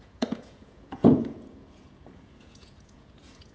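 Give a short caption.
Handling noises.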